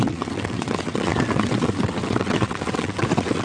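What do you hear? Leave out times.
Heavy rain: a dense, steady patter of drops.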